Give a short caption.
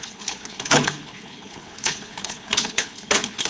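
Heavy hail falling: a steady hiss with many sharp, irregular clicks of hailstones striking close by.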